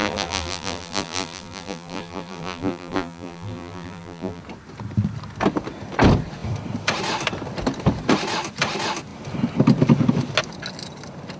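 A run of small clicks and knocks, with one sharp, loud thump about six seconds in, followed by a couple of hissing stretches and a brief low rumble near the end.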